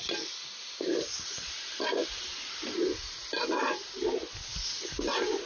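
Raw chicken pieces being stirred with a metal ladle into spice masala frying in oil in a metal pot: a string of short scraping strokes, about two a second, over a faint steady sizzle.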